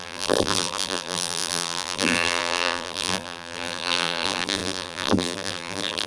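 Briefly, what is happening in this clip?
Scattered sharp clicks and knocks with light rustling between them: a tape-wrapped plastic pry tool tapping and levering at a plastic tie-down trim bezel set in car carpet, along with hand and camera handling noise.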